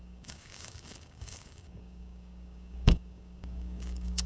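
Two short swishing noises, then a single loud sharp click about three seconds in and two fainter clicks near the end, over a low steady electrical hum.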